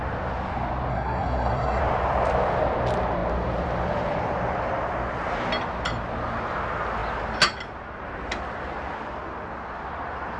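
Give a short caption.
A few sharp metal clinks as a man handles a Bamford Z2 stationary diesel engine.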